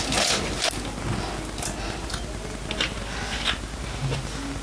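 Plastic cling film rustling in two short bursts within the first second as it is pulled off raw chicken breasts, followed by a few soft, faint clicks and taps.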